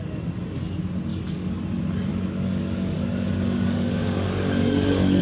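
A motor vehicle's engine steadily drawing nearer and louder, passing close near the end with a bend in its pitch.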